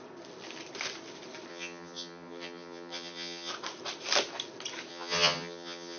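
Scissors cutting open a plastic postal mailer, with plastic rustling and light clicks. Two sharper knocks come near the end, as the scissors are set down on the table.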